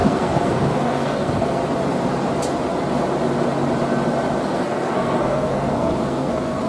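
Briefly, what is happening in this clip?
Steady rumble of motor vehicles with a constant low engine hum.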